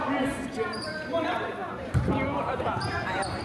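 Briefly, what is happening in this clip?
A basketball bouncing on a hardwood gym floor during play, amid indistinct voices of players and spectators echoing in the gym.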